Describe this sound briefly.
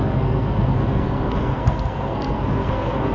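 Crane truck's engine idling steadily with a low hum and a faint high whine, and a few light clinks of chain and hook.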